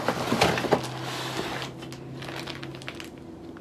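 Packaging being handled: a few sharp clicks and knocks in the first second, then about a second of paper and plastic rustling, fading to faint crinkles.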